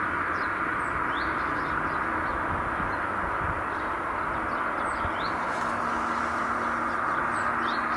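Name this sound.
bird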